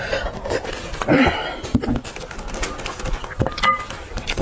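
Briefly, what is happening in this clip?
Close-miked eating sounds: sucking and slurping soft bone marrow, with chewing and many short sharp clicks and smacks scattered throughout.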